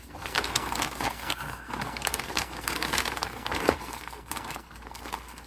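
Packaging being handled and unwrapped, a continuous irregular crinkling and rustling that eases off slightly near the end.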